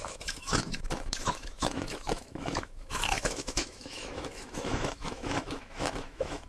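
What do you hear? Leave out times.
Close-miked crunching and chewing of frozen ice bars: teeth bite and crack the ice in a dense run of crackles and scrapes.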